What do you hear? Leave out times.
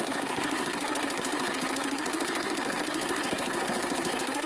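Baileigh MH-19 power hammer in rigid mode with a beading die, hitting sheet metal with rapid short-stroke blows as a bead line is run into the panel.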